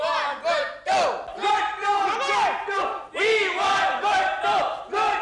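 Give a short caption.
A small group of people shouting and cheering together, several voices overlapping in excited yells.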